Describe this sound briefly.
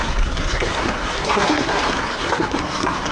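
Sea water washing and splashing against a breakwater: an uneven, continuous wash that swells and eases.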